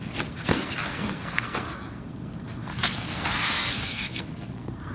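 Paper pages of a paperback coloring book being turned by hand: two bouts of rustling and crinkling, one about half a second in with a few sharp clicks and another about three seconds in.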